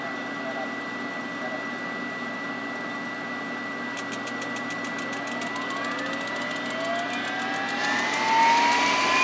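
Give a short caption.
Helicopter turboshaft engines starting on a ground function test: a steady high whine.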